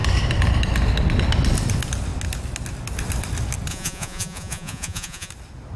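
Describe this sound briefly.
Outdoor ambience.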